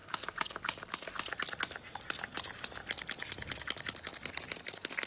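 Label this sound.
spray bottle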